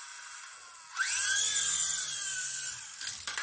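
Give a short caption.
Small toy RC helicopter's electric motors whining steadily at low speed.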